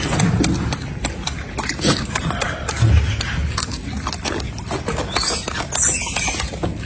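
Golden snub-nosed monkey chewing food with noisy lip-smacking: an irregular run of short smacking clicks.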